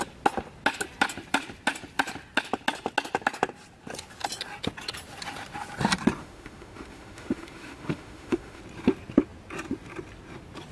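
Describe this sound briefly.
Hammer driving nails into wooden boards.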